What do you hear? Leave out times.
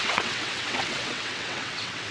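Steady rushing of water from a waterfall and its rocky stream.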